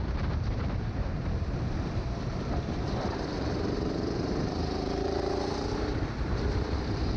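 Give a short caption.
Go-kart engine running at racing speed, recorded onboard, its pitch rising several times as the kart accelerates out of corners. Wind rush over the microphone runs through it.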